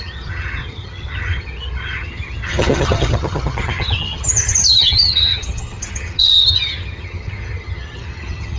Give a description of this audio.
This is a memorial to the men of BAB21 who lost their lives here in 1944 from bombing by the American Airforce. The men were all prisoners of war in this work camp and must have dreamed of England and sounds like these.